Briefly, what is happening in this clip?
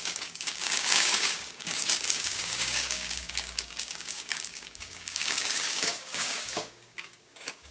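Thin clear plastic bag crinkling and rustling loudly as it is handled and pulled open to get at the postcards inside.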